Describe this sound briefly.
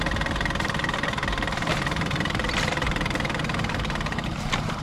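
Outboard boat motor idling steadily.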